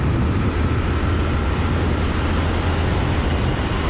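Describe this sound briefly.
Steady road noise from heavy trucks: a constant low rumble of diesel engines and tyres on the road, with a faint steady whine above it.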